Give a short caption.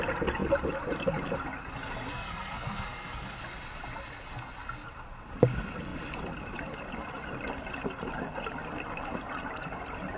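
Scuba diver breathing through a regulator, heard underwater.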